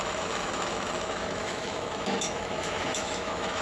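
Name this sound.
propane torch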